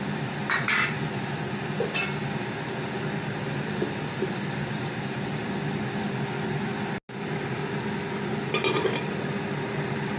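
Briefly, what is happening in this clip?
A metal spatula clinking and scraping now and then against a metal kadai as a ridge gourd and potato curry is stirred after water has been added, over a steady hiss from the pan heating on the stove.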